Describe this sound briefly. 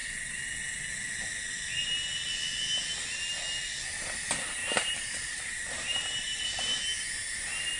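Steady insect chorus of a tropical forest, a high droning buzz.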